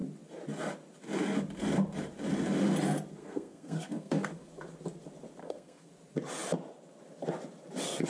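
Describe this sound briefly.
Hands scraping and rubbing at casting sand in a plywood moulding flask, the flask handled and turned over, with scattered light knocks. The scraping is irregular.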